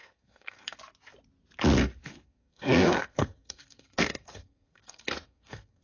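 Purple Play-Doh Super Stretch slime being squeezed by hand and pressed into its plastic cup, squishing and letting out pops of trapped air. Two loud pops come about one and a half and two and a half seconds in, followed by a string of shorter ones.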